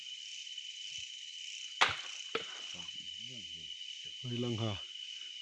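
Night insects, crickets, chirring in a steady high continuous tone. A single sharp click a little over one and a half seconds in is the loudest sound, followed by a smaller click about half a second later.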